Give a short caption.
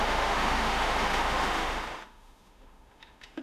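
Car diesel engine running steadily at idle on flushing oil, to clean out the lubrication system.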